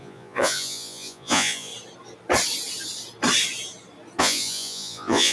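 Rhythmic slaps of loosely swinging hands and arms against the body, about one a second, each followed by a breathy hiss, from the twisting 'Chinese drum' qigong exercise with the breath timed to the turns.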